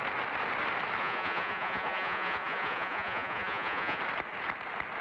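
Steady applause from many clapping hands, the studio audience and panel greeting the revealed contestant, thinning a little about four seconds in.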